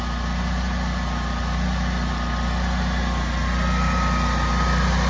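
Kohler home standby generator engine running at a steady speed, a constant low hum while the transfer switch waits out its delay before switching back to utility power. A faint high whine joins about four seconds in.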